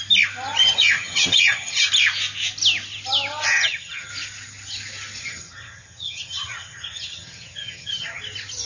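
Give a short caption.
Common mynas calling.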